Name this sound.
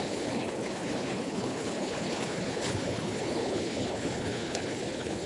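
sea waves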